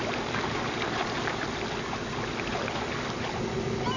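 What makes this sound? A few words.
gull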